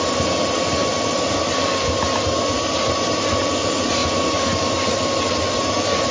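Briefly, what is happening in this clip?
Carpet extractor running steadily: a vacuum motor's even, high whine over a rushing hiss of suction.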